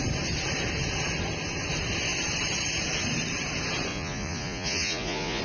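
Steady hissing sizzle of hot screws dropping from a tilting quenching furnace into its quench-water tank, with a brief louder surge about four and a half seconds in.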